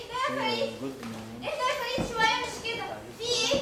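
Speech only: performers' voices talking on stage, with a brief low thump about halfway through.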